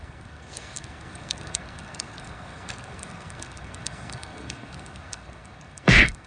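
Wood fire in a fire pit crackling faintly with scattered small ticks. About five and a half seconds in come two loud, sharp sounds half a second apart, then two softer, shorter ones.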